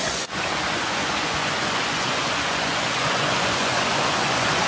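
Steady rushing hiss of a rocky creek tumbling over small cascades, with a brief dip about half a second in.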